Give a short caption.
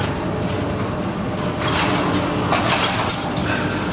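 Work-floor background noise.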